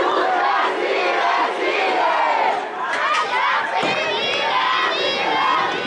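Crowd of protesters shouting, many voices yelling over one another at once.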